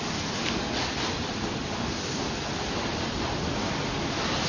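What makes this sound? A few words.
water spray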